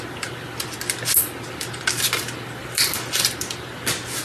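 Hands handling small paper pieces and foam adhesive dimensionals on a craft table: faint scattered ticks and taps, with two sharper clicks about a second and a half and three seconds in.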